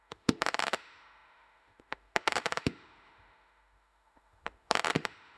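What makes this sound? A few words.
fireworks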